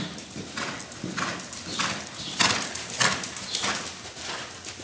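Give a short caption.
Hoofbeats of a Hanoverian mare cantering on soft arena sand, falling in a regular stride rhythm.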